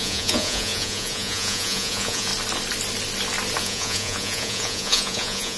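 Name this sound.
frying fish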